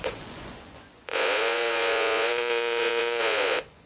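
Buzzy tone from a 555-timer audio oscillator, driven by a resistive antenna bridge's reading, through a small loudspeaker. It comes in a little after a second, sliding up in pitch, holds nearly steady with a slight dip, then slides down and stops shortly before the end. Silence means the antenna coupler's variable capacitor is tuned to the null, and the tone means it is off tune.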